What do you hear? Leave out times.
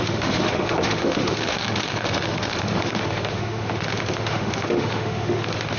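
Inside a pickup truck's cab rolling slowly over a dirt yard: a steady low engine hum under many irregular clicks and knocks.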